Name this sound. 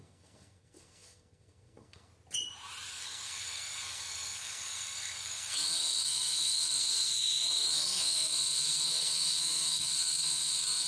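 drone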